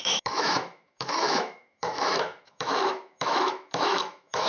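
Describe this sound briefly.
Small hammer peening the steel pins of a pocket knife's liners on a vise anvil.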